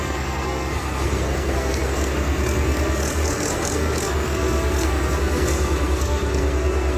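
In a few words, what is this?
diesel engine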